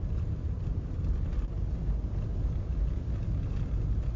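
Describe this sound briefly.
Car driving along a snow-covered road: a steady low rumble of engine and tyres.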